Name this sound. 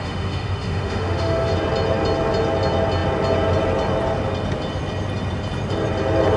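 train horn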